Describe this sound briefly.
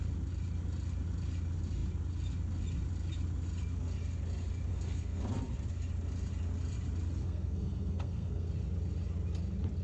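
A diesel engine of heavy equipment idling steadily: a loud, unchanging low hum, with faint voices and a few brief squeaks over it.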